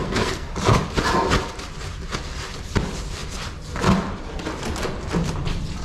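Paper towels pulled from a wall-mounted dispenser and crumpled in the hand: several short bursts of paper rustling, with one sharp click about two and a half seconds in.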